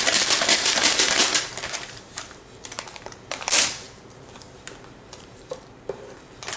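Crinkling and rustling of a paper taco seasoning packet being picked up and opened: dense rapid crackles for about two seconds, then one loud sharp rustle about three and a half seconds in, followed by a few faint clicks.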